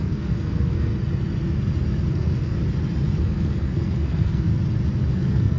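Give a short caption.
Steady low rumble inside the cabin of a Boeing 787-10 airliner, growing slightly louder as the aircraft begins to move back from the gate.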